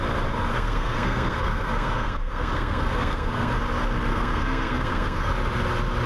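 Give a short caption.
Motorcycle engine running under way, its pitch drifting up and down with the throttle, under heavy wind noise on the microphone.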